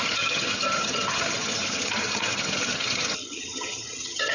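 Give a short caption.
Water running and splashing into a cooking pot as chicken and vegetables go in, with a few light knocks now and then.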